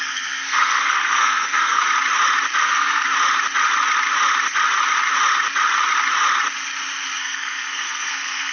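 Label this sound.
motor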